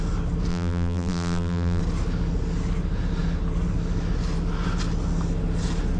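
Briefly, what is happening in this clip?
Diesel semi-truck engine idling steadily, with a few light clanks from valves being worked on the tank trailer.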